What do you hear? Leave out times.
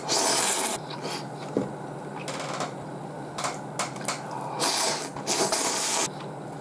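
Ramen noodles being slurped and chewed, several loud noisy slurps with small clicks of chopsticks against the bowl in between, over a steady low hum.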